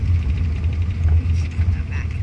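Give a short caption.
Vehicle driving slowly along a rough dirt road: a steady low engine and road rumble, with many small rattles and clicks as it rolls over the uneven surface.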